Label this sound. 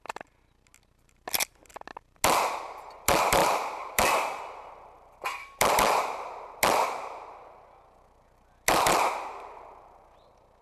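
handgun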